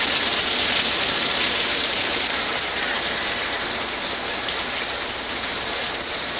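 Shower head spraying water in a steady hiss of falling water that starts suddenly at the very beginning.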